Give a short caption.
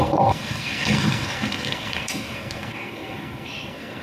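A plastic bag of fresh cheese-filled pasta balls tipped out into a non-stick frying pan.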